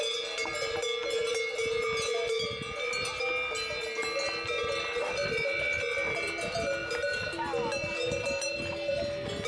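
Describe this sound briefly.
Many cowbells ringing on a herd of grazing cows, overlapping clanks and rings at many different pitches.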